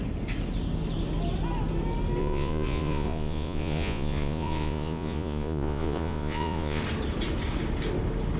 Tallinn, Kopli, Marine Academy
tram line 1+2 u-turn here. spring sunday morning ambience in front of marine academy. sounds of the harbour in the background